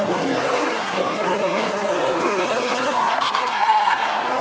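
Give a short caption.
V8 Holden Commodore drifting: the engine revs up and down over and over while the tyres squeal continuously.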